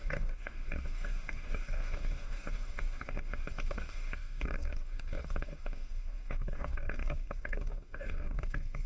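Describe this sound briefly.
Downhill mountain bike descending a rough trail: wind buffeting the microphone as a heavy low rumble, under tyre noise and constant rattling clicks from the bike over the ground.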